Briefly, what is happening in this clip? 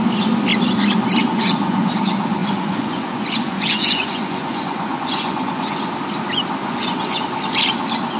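Mynas calling: many short, scattered chirps and chatters from a flock, over a steady low hum.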